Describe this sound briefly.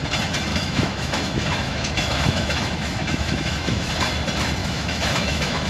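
Freight train of open wagons behind a VL80K electric locomotive rolling past: a steady rumble of steel wheels on rails with a clickety-clack of wheels over rail joints.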